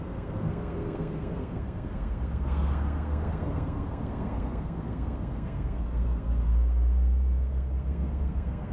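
Road traffic heard from a moving bicycle, with a heavy low rumble of wind on the microphone that swells about half a second in and again from about five and a half to seven and a half seconds in.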